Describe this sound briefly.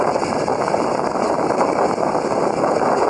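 Mark 4 coaches of an InterCity 225 train running past at speed.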